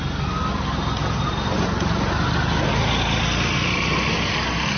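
Motor vehicle driving on a road: a steady engine and road rumble.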